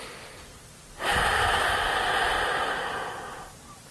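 A person breathing audibly into a close microphone. One long, deep breath starts about a second in with a soft puff of air on the mic, lasts about two and a half seconds and fades away. A fainter breath is heard just before it.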